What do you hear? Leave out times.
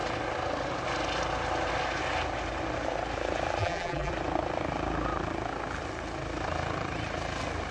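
Austrian police (Flugpolizei) helicopter descending and landing at close range, its rotor and turbine engines running loud and steady with a high turbine whine.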